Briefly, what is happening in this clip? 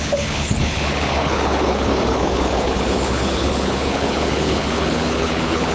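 De Havilland Canada Twin Otter's twin PT6A turboprop engines and propellers running steadily, heard from inside the cockpit.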